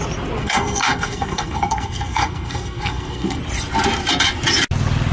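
Dry straw crackling and popping as it catches fire in a metal stove's firebox, with two sharp cracks about a second in and a cluster of pops near the end. A steady low hum takes over abruptly near the end.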